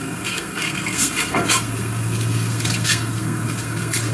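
Scissors cutting through red coloured paper: a handful of short, sharp snips, irregularly spaced, with light paper handling. A steady low hum runs underneath.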